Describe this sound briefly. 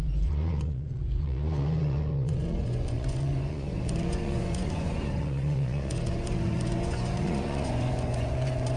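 Mitsubishi Pajero's 3.0-litre V6 petrol engine heard from inside the cabin, driving a muddy off-road track.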